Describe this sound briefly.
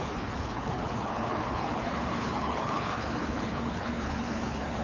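Steady hum of distant road traffic, swelling slowly now and then as vehicles pass.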